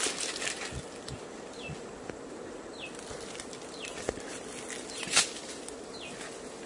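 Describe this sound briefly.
Branches and leaves of a citrus tree rustling and cracking as a man climbs down it.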